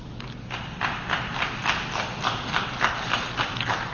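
Sparse applause: a few people clapping, with the single claps distinct and coming irregularly, several a second.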